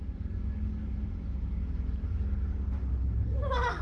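A steady low rumble in the background, then, near the end, a loud pitched call from a hill myna.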